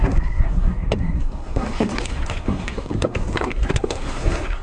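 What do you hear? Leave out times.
Clicks, knocks and rustling as a Subaru sedan's trunk is opened and a gym bag is pulled out and handled, over a steady low rumble.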